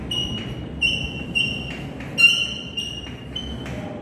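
Chalk squeaking on a chalkboard while words are written: a string of short high-pitched squeaks, about one every half second.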